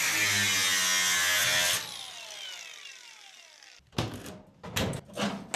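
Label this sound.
electric motor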